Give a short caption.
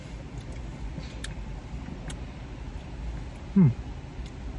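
Soft gulps and small clicks from plastic soda bottles being drunk from and handled in a quiet car cabin with a low hum.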